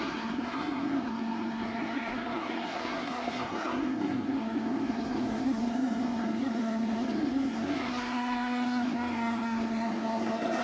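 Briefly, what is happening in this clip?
Steam locomotive whistle blown in a long, loud chord of several tones. Its pitch sags briefly a few times as it is worked.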